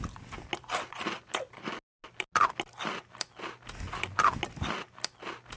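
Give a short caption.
Bites into a crunchy sprinkle-topped cookie.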